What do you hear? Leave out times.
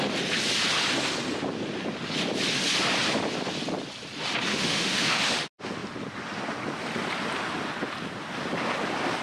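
Wind buffeting the microphone over water rushing along the hull of a sailboat under way, a steady noise that surges and eases.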